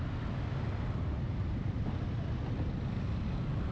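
Steady low rumble of a vehicle on the road, with no distinct events.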